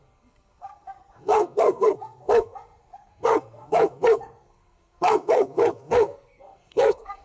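Black-and-tan shepherd-type mixed-breed dog barking hard at a gate, in quick bursts of three to five barks with short pauses between, and a single bark near the end.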